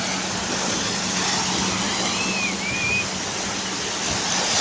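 Small sea waves washing onto a sandy beach, an even rushing hiss, over a steady low hum. Two short high chirps sound about halfway through.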